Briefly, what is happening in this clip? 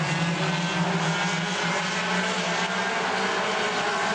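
Several mini stock race cars' four-cylinder engines running together at racing speed, their overlapping engine notes slowly rising and falling as the pack circulates.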